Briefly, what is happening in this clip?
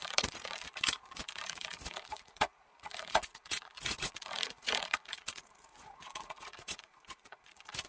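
Irregular rustling, clicks and scrapes of a person moving about and handling things.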